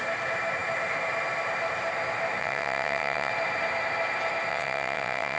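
Model railroad diesel locomotives running past on layout track: a steady whirring hum of motors and wheels, with a few steady tones.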